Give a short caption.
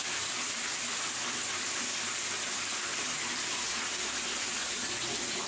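Chopped onion, tomato and potato frying in an iron kadai on the stove: a steady sizzle.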